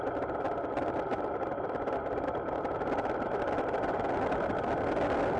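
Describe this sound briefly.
Motorcycle under way: the engine runs steadily under a constant rush of wind and road noise.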